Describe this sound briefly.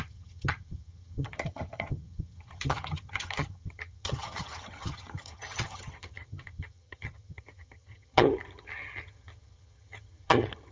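Stone tools being struck together.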